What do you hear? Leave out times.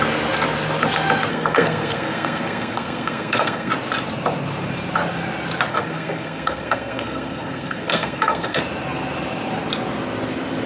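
Irregular metallic clicks and clinks as the rear drum brake shoes, return springs and hold-down pins of a Maruti Alto are worked off the brake backing plate by hand.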